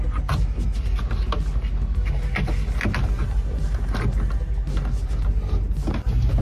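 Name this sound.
wiring handling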